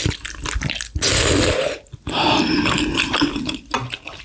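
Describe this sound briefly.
Close-miked eating.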